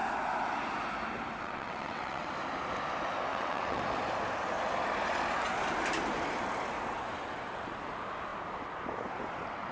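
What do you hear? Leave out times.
Heavy diesel trucks driving past on a highway: steady engine and tyre noise that swells and fades as they go by.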